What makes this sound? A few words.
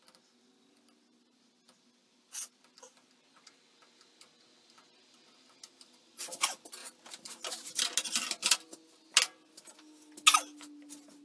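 wood handling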